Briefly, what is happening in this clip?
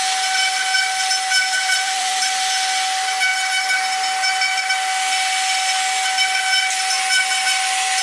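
High-speed CNC engraving spindle milling a brass workpiece: a steady high whine over a constant hiss.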